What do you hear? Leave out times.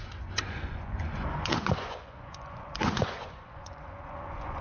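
Gunshots from a firearm fired in the dark.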